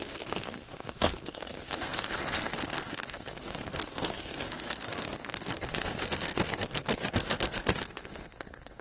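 Potting soil pouring out of a plastic bag of Espoma Organic Potting Mix into an urn: a continuous crackling rustle of falling soil and the crinkling plastic bag, with one louder crack about a second in, easing off briefly near the end.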